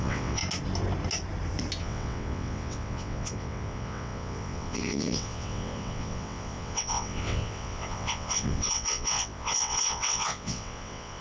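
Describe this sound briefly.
Sharp metallic clinks and taps, in scattered clusters, from steel tools and a hole punch being handled and worked on a cast-iron hand press while bolt holes are made in a Klingerit gasket sheet.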